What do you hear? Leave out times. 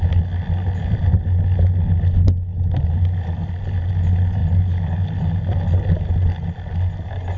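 Steady low rumble of wind and ride noise on an action camera moving along a bumpy forest dirt trail, with scattered knocks and rattles as it goes over bumps.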